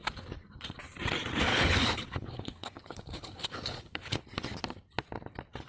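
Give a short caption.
Close eating sounds: chewing and crunching with clicks and scrapes of fingers against steel bowls, broken by several loud rubbing, knocking swells from the phone being handled against the microphone.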